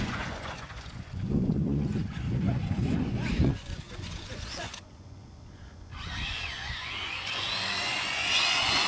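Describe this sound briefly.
Radio-controlled cars racing on asphalt, their motors whining up and down in pitch as they speed up and slow down.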